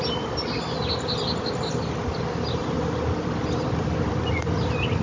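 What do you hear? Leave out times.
Honeybee swarm buzzing: the steady, dense hum of many bees flying around the swarm cluster, slowly growing louder.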